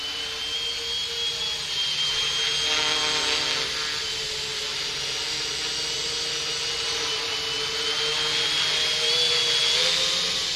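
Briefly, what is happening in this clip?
Hobbyking Talon V1 quadcopter's four brushless motors and propellers whining in flight, the high pitch wavering up and down as it manoeuvres.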